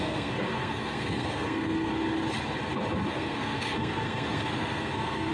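Kobelco SK200 hydraulic excavator's diesel engine running steadily while the machine works, its arm reaching out to smooth the mud bank of a canal with the bucket. A few light knocks come through over the drone.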